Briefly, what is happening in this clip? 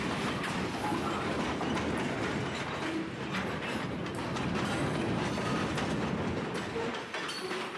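Freight train tank cars and covered hoppers rolling past, loud and steady. The wheels click rhythmically over the rail joints.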